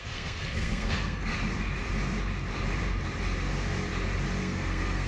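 International truck's 7.3 IDI V8 diesel starting at once and settling into a steady run, its fuel system freshly primed after losing prime.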